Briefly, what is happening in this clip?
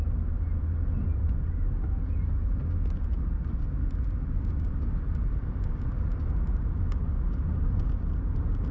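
Steady low road and engine rumble of a car, heard from inside the cabin as it drives a narrow rural road, with many small scattered clicks and rattles.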